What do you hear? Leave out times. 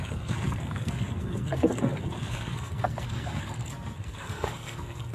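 Water splashing and lapping against a small outrigger boat on the sea, with wind buffeting the microphone.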